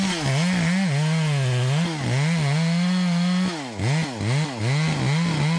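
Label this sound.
chainsaw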